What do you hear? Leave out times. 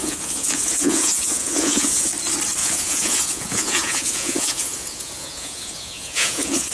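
Hands squeezing and mashing water-soaked bread in a plastic bucket: irregular wet squelching and crackling, mixing bread groundbait.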